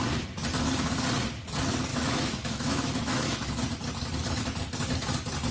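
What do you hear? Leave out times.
Engine of a yellow Chevrolet pickup running at idle with the hood open, the new motor fitted to the truck.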